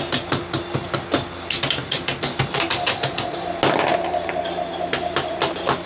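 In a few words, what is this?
plastic toy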